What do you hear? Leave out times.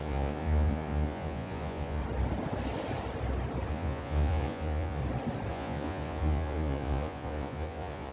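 Wind buffeting a phone microphone.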